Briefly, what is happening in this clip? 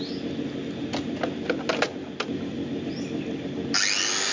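Bosch GWS 600 angle grinder cutting rusty metal rods.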